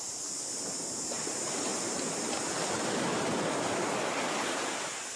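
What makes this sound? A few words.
ocean waves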